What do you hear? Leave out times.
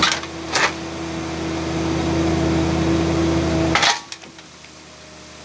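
Bobcat mini excavator's diesel engine running under hydraulic load, its sound swelling and dropping several times, with sharp knocks and scrapes as the bucket works against blast rock in the pickup's bed.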